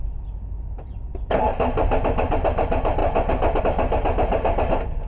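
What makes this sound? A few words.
car engine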